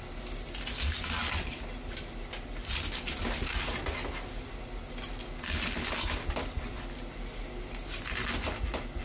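Kitchen knife slicing through a whole deep-fried chicken thigh (karaage), the crisp fried crust crackling and crunching with each cut; four cuts, roughly two and a half seconds apart.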